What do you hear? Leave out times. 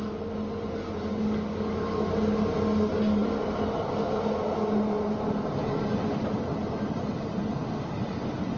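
Diesel locomotive approaching and passing at the head of a loaded freight train of MHA box wagons.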